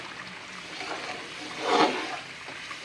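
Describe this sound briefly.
Metal spoon stirring chicken karahi curry in a metal pot over a steady sizzle of the cooking curry.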